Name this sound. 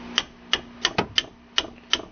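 hammer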